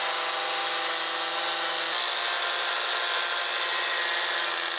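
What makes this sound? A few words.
router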